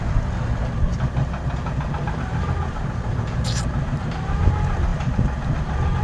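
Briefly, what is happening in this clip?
Jet ski engine idling as the craft moves slowly through calm water, a steady low rumble.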